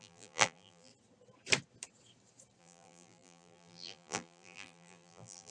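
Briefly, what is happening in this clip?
A stack of 2018 Bowman baseball cards being flipped through by hand.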